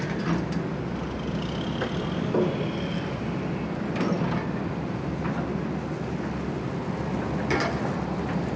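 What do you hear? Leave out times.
Hydraulic excavator demolishing a building: a steady diesel engine rumble with scattered knocks and crashes of breaking debris.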